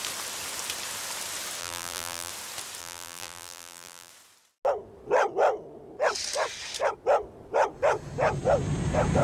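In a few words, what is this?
rain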